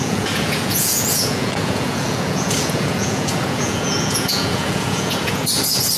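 Steady forest background hiss with short high-pitched squeaky chirps, one about a second in and a few close together near the end.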